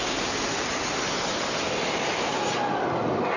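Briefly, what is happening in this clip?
Gas torch flames hissing steadily against a steel disc turning on a metal lathe during hot spinning.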